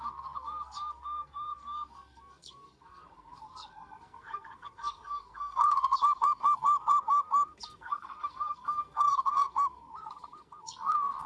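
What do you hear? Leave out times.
Zebra doves (perkutut) singing: repeated bouts of rapid staccato cooing notes, some loud and close, others fainter, with short pauses between bouts.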